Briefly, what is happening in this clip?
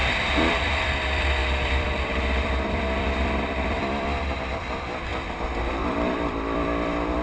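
Small off-road engine running on a trail ride, its pitch rising and falling over and over as the throttle opens and closes and gears change.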